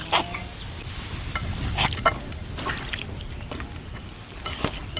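A hand squeezing and tossing raw chicken wings with garlic and ginger in soy sauce marinade in an earthenware bowl: scattered wet squelches and clicks, the loudest near the start.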